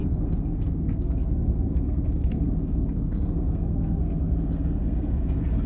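A person chewing a mouthful of strawberry pretzel pie cookie, with small faint crunches from the pretzel pieces, over a steady low hum inside a car.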